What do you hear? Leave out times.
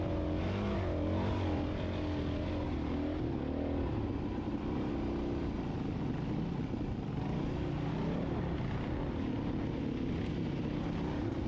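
Suzuki DR-Z400 dual-sport motorcycle's single-cylinder engine running under load on a rough trail. Its pitch keeps rising and falling as the throttle is worked.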